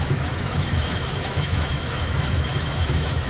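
Belt-driven machine-shop machinery running off a steam-powered line shaft: a steady mechanical clatter over a pulsing low rumble. A thin, steady high whine comes in about half a second in.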